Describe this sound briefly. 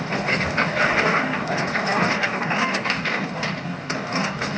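Toy cement mixer truck being rolled, its wheels and gears making a steady rattling, clicking noise.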